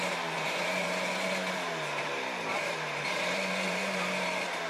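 Jet ski engine running with a steady tone that dips and climbs in pitch several times as the revs change.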